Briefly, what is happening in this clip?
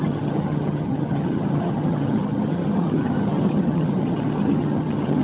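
Small propeller plane's engine and propeller heard from inside the cabin at takeoff power, a loud steady drone with a held low hum and a faint high whine, as the plane rolls down the runway and lifts off.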